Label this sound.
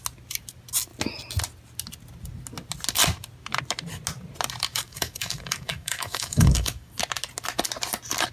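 foil wrapper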